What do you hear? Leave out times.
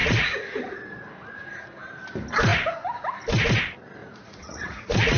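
Small puppy giving short, sharp yaps at a kitten.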